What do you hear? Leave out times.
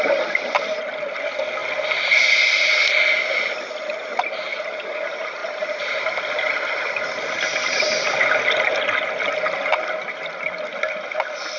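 Underwater audio of a scuba diver breathing through a regulator.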